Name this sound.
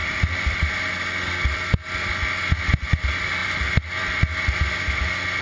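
snowmobile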